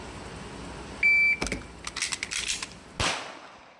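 Shot timer beeps once, about a second in. A few clicks of the pistol being picked up follow, then a single pistol shot near the end, just about two seconds after the beep.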